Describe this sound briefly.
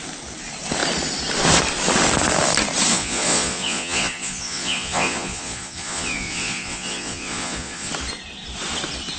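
Outdoor ambience by a small forest stream, with birds calling on and off and a few sharp clicks from the spinning reel as it is handled.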